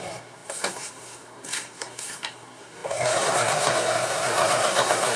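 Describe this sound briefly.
Kenmore electric sewing machine stitching trim onto fabric.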